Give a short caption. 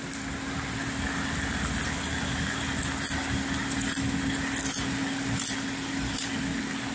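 A metal spoon stirs pork chunks in a clay pot, scraping and clinking against the pot, over a faint sizzle of pork browning in caramelised sugar.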